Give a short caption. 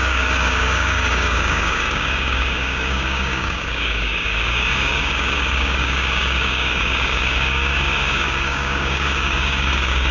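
Paramotor engine and propeller running steadily in flight.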